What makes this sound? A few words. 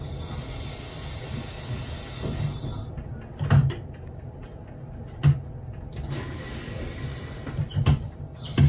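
train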